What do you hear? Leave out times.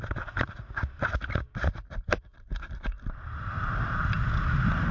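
Wind buffeting a GoPro Hero3's microphone as a bungee jumper drops and rebounds on the cord: a heavy low rumble broken by many sharp knocks and thumps.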